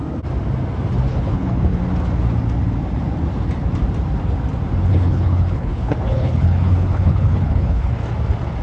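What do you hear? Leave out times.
Heavy diesel trucks driving past.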